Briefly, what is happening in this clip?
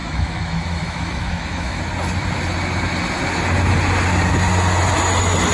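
JR Hokkaido KiHa 261 series diesel limited express passing close by, its diesel engines rumbling deeply, with wheel clatter and thin high squeals from the wheels on the rails.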